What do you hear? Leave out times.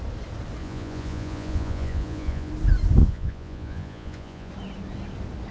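Wind rumbling on the microphone.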